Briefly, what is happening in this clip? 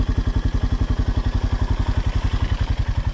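Honda ATV engine running at a low, steady idle-like pace.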